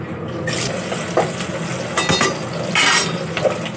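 Sliced onions dropped into hot oil in an aluminium pressure cooker start sizzling about a second in, with a few sharp scrapes and knocks of a utensil against the pot as they are stirred.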